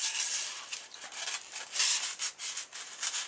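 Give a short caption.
Sharp knife blade cutting and scraping through polystyrene foam.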